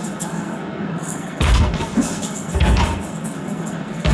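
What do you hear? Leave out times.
Cats leaping at a laser dot and striking wooden cupboard doors and drawers with their paws.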